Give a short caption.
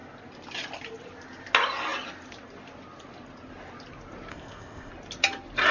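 Metal spoon and ladle clinking and scraping against a large metal cooking pot as salt is added and a thick curry is stirred. A handful of short clatters are spread across the stretch.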